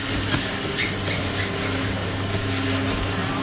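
Chairlift station machinery humming steadily at a low pitch as a chair comes around to load, with a few scattered clicks and knocks of the chair and skis.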